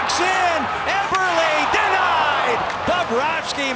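Excited play-by-play commentary over a steady crowd murmur in a hockey arena, with a few sharp knocks of stick, puck or boards during a breakaway.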